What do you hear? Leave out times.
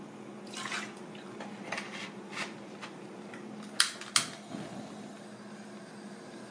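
Liquid seasoning dripping and pouring into a small saucepan of broth, with scattered clicks and clinks of a spoon and bottles against the pan, over a steady low hum.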